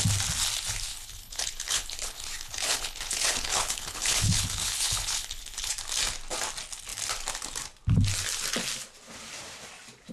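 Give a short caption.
2021 Donruss Baseball hobby packs being torn open one after another, their wrappers crinkling and tearing.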